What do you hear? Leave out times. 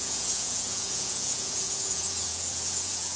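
A roosting colony of fruit bats squeaking and chittering: a dense, high-pitched chatter of many overlapping calls, loud and unbroken.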